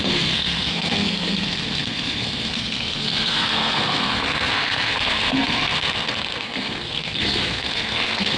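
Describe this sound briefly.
Asparagus stir-frying in hot oil in a wok: a steady sizzle, with a metal spatula scraping and knocking against the wok now and then.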